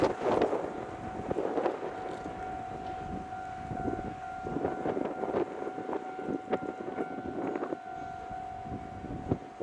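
Wind gusting on the microphone, with a steady high-pitched hum running underneath and a few sharp clicks.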